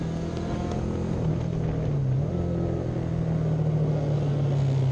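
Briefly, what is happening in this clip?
Onboard sound of a classic racing motorcycle engine at speed on a circuit. Its pitch climbs under throttle and falls back as it slows for each corner, several times over, with a steady rush of air noise underneath.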